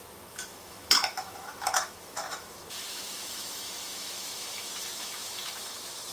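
Perrier sparkling water poured over ice onto cherry juice in a tall glass, fizzing with a steady hiss that starts about three seconds in. Before the pour, a few sharp knocks and clinks of glass on the counter.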